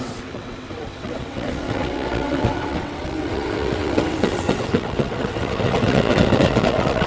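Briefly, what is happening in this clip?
Tobu 10030 series electric train, field-chopper controlled with DC motors, rolling past at low speed over its bolsterless bogies.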